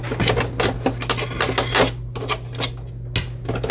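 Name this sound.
cordless drill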